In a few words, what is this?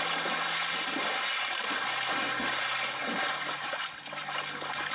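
water splashing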